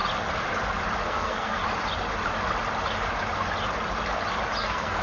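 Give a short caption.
Steady trickling of running water.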